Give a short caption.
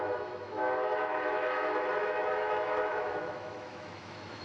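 Diesel freight locomotive's air horn sounding two blasts: a short one.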